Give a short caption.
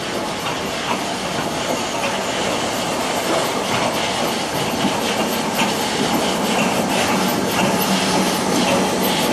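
Railway carriage wheels running over pointwork and rail joints, with rapid clicking and some wheel squeal, the train noise getting louder as the train picks up speed.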